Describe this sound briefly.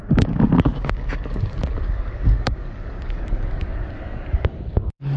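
Water splashing and sloshing right at a half-submerged camera as a sabaleta is let go by hand, with sharp clicks and knocks.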